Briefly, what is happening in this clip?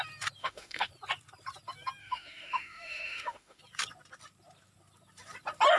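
Backyard chickens clucking in short calls.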